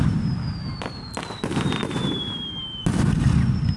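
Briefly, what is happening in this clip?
Fireworks display: aerial shells bursting with deep booms and sharp cracking reports.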